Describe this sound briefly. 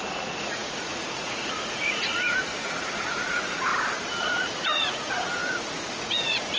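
Wild turkey gobblers in strut.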